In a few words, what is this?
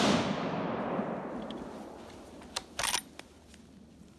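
rifle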